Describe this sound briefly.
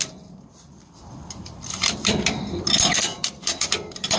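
Ratchet strap buckle being cranked by hand to tighten the strap, its pawl clicking in quick runs of sharp clicks.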